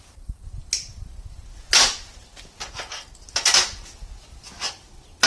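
A few sharp knocks and clacks of hand tools being handled and set down on a steel welding table, the loudest about two seconds in.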